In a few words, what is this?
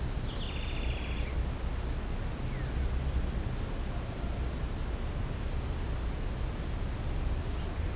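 insects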